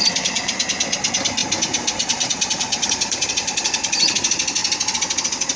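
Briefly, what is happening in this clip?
Live-steam 16mm-scale Decauville 0-4-0 model locomotive running past, its exhaust beating in a rapid, even chuff with a steady hiss.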